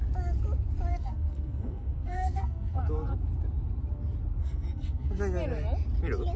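Steady low rumble of a taxi's engine and road noise heard inside the cabin, with short voice sounds on top, among them a toddler imitating Donald Duck's voice.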